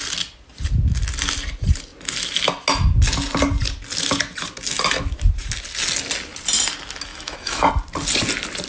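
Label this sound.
slime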